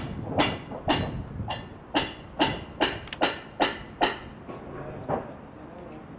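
Hammer striking metal: about ten sharp, ringing blows at roughly two a second, stopping about four seconds in, then one fainter blow.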